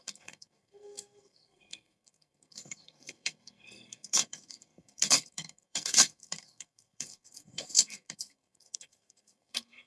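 Metal forks clicking and scraping against a plate of instant noodles as they are eaten. The clicks come at irregular intervals, with the sharpest ones through the middle.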